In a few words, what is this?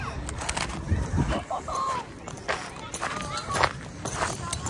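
footsteps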